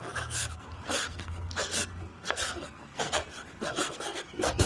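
Footsteps and rubbing, scuffing noise from a handheld phone jostled while walking, in quick repeated bursts about two or three a second.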